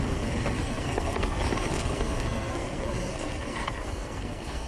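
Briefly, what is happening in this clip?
Wind buffeting a helmet- or body-mounted action camera's microphone, a steady low rumble.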